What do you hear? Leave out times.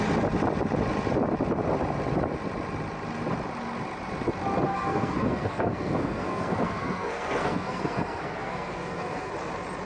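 Large cab farm tractor's diesel engine running as the tractor moves off.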